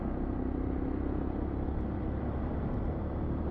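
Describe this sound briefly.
Dual-sport motorcycle engine running steadily while riding at a cruising speed, heard from the rider's position, with a steady low rumble under the engine note.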